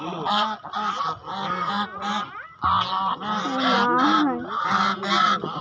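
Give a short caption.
A flock of domestic geese honking loudly, many calls overlapping without pause, as they crowd together to be fed.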